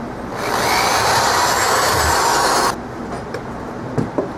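Handheld power drill running for a little over two seconds as it bores a mounting hole through plywood, with a faint rising whine. It stops abruptly, and a couple of light wooden knocks follow near the end.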